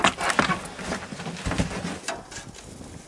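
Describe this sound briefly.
Whitefish flopping and slapping against the other fish in a 6-gallon bucket.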